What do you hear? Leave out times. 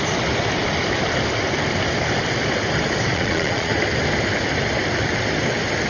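River water flowing: a steady rushing hiss.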